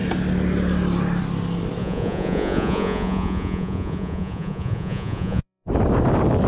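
A motor vehicle's engine running close by as a steady low hum, its pitch sliding up and down around the middle as it passes or changes speed. The sound drops out for a moment near the end, then comes back as wind rushing on the microphone.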